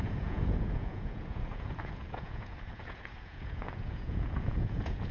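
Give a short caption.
Wind rushing over an action camera's microphone on a fast mountain-bike descent, mixed with the rumble and rattle of tyres and bike over a loose gravel trail.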